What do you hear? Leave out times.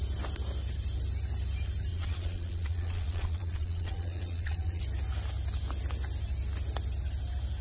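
Insects chirring in one steady, high-pitched drone, with a steady low hum underneath and a few faint scattered clicks.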